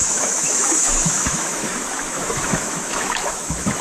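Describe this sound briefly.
Steady rushing hiss of wind and sea surf on the shore, with scattered light clicks and knocks.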